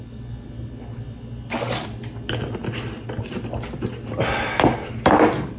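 Small objects handled on a wooden table: a run of clicks and rustles, then several sharp knocks and a dull thunk near the end.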